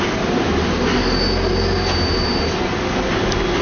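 A moving vehicle heard from inside its cabin: a steady low drone with a thin high whine that comes in about a second in and drops away about a second and a half later, and a few faint clicks.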